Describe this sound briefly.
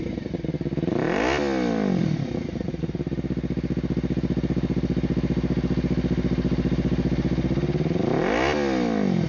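Kawasaki Ninja 300's parallel-twin engine breathing through a DG Performance V2 slip-on exhaust.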